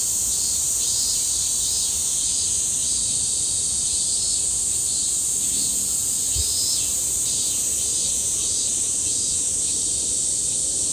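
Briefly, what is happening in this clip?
Steady, high-pitched chorus of insects.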